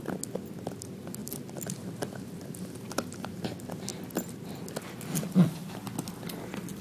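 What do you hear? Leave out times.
Italian greyhound puppy chewing on a toy dinosaur: faint, irregular clicks and small crunches from its teeth working the toy.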